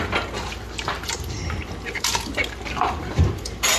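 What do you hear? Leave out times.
Irregular clicks, taps and scrapes of a nylon slotted spoon against a glass jar as canned trout is scraped out of it into a pot of soup.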